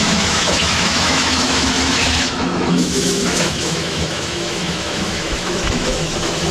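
Bathtub faucet running into the tub, the water going down the freshly cleared drain without backing up. The tap is shut off a little under two and a half seconds in, leaving a quieter trickle and drips.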